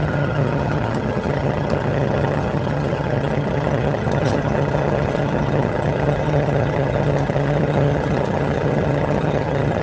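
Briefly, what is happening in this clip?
The Detroit Diesel Series 60 straight-six diesel of an MCI D4000 coach running steadily, heard from the rear seats inside the bus.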